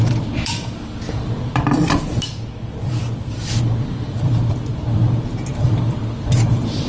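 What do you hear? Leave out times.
Stainless steel parts of a drain channel clicking and clinking as they are handled and fitted together.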